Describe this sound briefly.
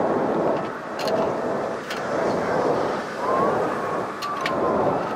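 Scattered light metallic clicks and taps of hidden hangers being fitted into an aluminium gutter by hand, over a steady background rumble that swells and fades.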